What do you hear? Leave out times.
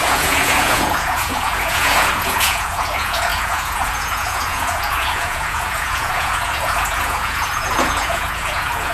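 Water poured from a plastic bucket into an air cooler's metal water tank.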